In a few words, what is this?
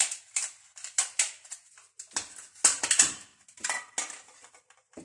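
foil cups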